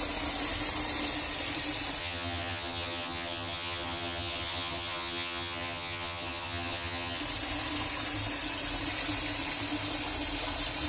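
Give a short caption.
Kitchen tap running hard into a plastic bottle on a saucer in a stainless steel sink, the water overflowing and splashing into the sink.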